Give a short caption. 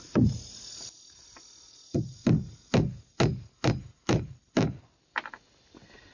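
Hammer driving nails into the lumber of a roof truss.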